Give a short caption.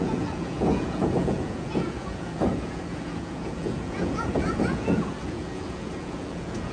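Plastic play balls knocking and clattering again and again, over a steady rumbling background and voices.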